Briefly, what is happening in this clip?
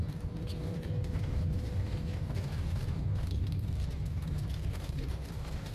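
Rain pattering on a moving car, heard from inside the cabin over the low rumble of the car driving on a wet road.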